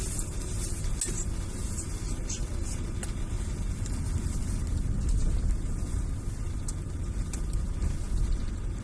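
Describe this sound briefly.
Inside a moving car.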